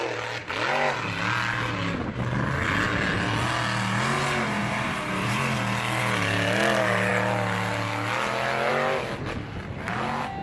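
Mega truck engine revving hard as it charges through the mud pit, its pitch wavering up and down for several seconds, then dropping off about nine seconds in.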